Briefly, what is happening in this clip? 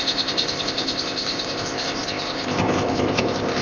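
Factory workshop ambience: a steady machine hum with a held tone.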